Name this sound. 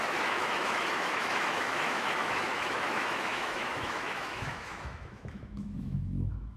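applause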